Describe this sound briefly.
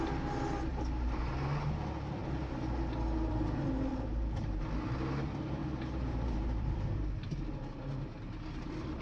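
Tractor engine running, heard from inside the cab, its pitch drifting up and down as the engine speed changes.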